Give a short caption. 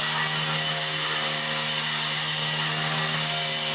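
Electric walk-behind floor scraper running steadily, its front blade scraping stuck rubber carpet-backing residue off a concrete floor: a constant motor hum under a dense scraping noise.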